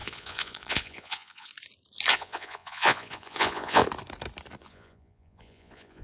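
A Pokémon booster pack's foil wrapper being torn open and crinkled in the hands: a run of sharp crackles and rips over the first four and a half seconds, the loudest in several short bursts, then only faint rustling.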